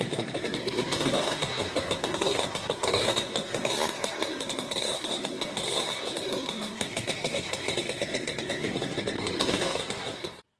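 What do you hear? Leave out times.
Small two-stroke step-through motorcycle engine running and being revved over and over.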